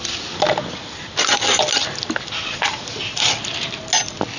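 Irregular sharp taps and clinks of hand food preparation: a bonti blade cutting water-lily stems and pieces of raw rohu fish being handled on a steel plate.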